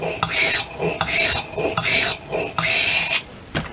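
Plane blade held in a Veritas Mk II honing guide being drawn back over a wet 8000-grit water stone: a gritty scraping pull repeated about every three-quarters of a second, five strokes in all. A few sharp spray-bottle clicks right at the end.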